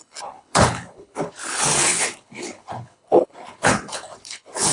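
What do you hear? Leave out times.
Packing tape and cardboard on a shipping box being cut open with a hand cutting tool. It comes as a series of short scraping and rustling strokes.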